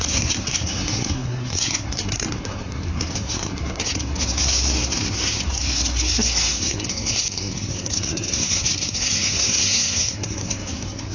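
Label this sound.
plastic bag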